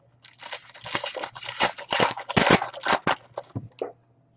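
A trading-card pack wrapper being torn open and crinkled as the cards are pulled out, a dense crackling rustle lasting about three and a half seconds.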